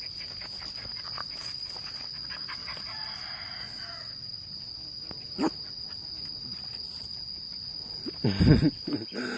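Steady high-pitched insect drone throughout, with a short loud low sound about eight seconds in and a weaker one right after it.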